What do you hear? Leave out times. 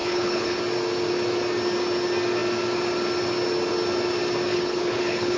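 CNC router spindle running steadily while milling a carbon fibre sheet: a constant high whine over a steady rushing noise.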